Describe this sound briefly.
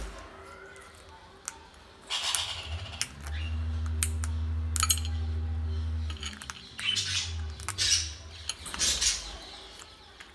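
A conure feeding from a stainless steel bowl: sharp clicks of its beak against the metal and short rattles of fruit pellets being picked through.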